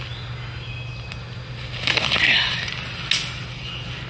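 Rustle of feathers and undergrowth from a freshly shot wild turkey being carried and swung by its legs, briefly about two seconds in, followed by a single sharp click.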